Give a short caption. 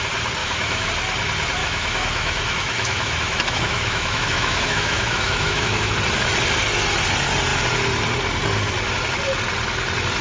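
Police motorcycle engine running steadily as the bike is ridden, with continuous engine and road noise.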